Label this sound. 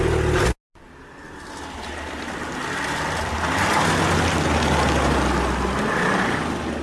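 snowmobile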